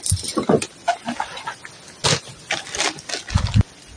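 Unboxing handling noises: light rustles and clicks of packaging and items being moved, one sharp knock about two seconds in, and two dull low thumps near the end.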